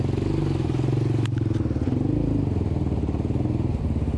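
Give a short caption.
Yamaha Raptor 700 quad's single-cylinder four-stroke engine running while riding.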